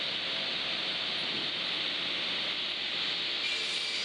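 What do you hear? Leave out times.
Timbermill MH6C-20 circular-saw lumber machine running, with a steady, loud, even noise of spinning saw blades and its chain conveyor.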